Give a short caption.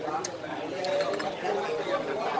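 Background chatter of several diners talking at once.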